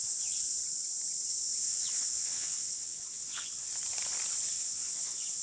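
Steady high-pitched insect drone, a chorus of cicadas or crickets, with a few faint short crackles scattered through it.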